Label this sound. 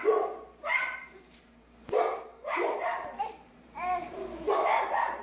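dog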